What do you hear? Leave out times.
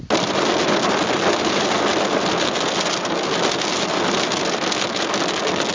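Gusts of wind buffet the microphone.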